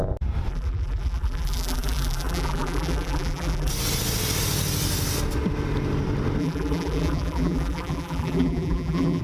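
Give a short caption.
Cars, led by a Subaru Impreza WRX, driving past one after another, their engines revving up and dropping in pitch through gear changes.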